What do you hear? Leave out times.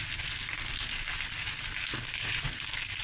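Chicken drumsticks and skinless thighs sizzling in a stainless steel frying pan, with no oil, in the fat rendering from the drumsticks: a steady hiss scattered with small crackles and pops.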